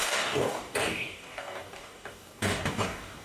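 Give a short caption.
Hard plastic Nerf toy blasters and their parts being handled and set down on a table.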